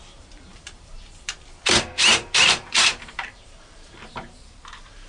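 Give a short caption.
Hand tools and metal mower parts knocking and clattering while a wheel is worked off a lawnmower's front axle: a few light clicks.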